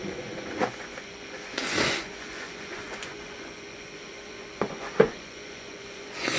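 A cardboard presentation box being handled as its lid is lifted off and set aside: soft rubbing swishes about one and a half seconds in and again near the end, with a few light taps and clicks in between.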